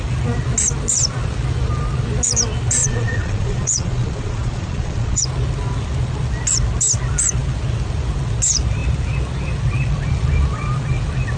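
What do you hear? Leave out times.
Kingfishers calling.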